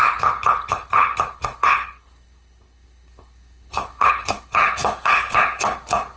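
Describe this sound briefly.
Kitchen knife dicing purple shallots on a cutting board.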